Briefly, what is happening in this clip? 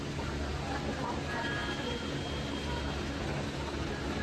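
Steady loud rumble of large industrial fans running in an indoor gym.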